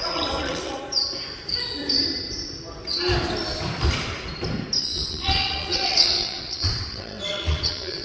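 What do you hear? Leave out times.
Volleyball rally in a large gym hall, its sound echoing: repeated thuds of the ball being hit and landing, short high squeaks of sneakers on the wooden floor, and players calling out.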